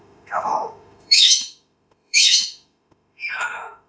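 African grey parrot giving four short calls about a second apart. The two in the middle are loud and high-pitched, the first lower, the last mid-pitched.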